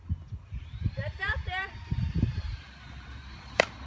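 A bat striking a pitched ball: one sharp crack near the end, over low wind rumble on the microphone.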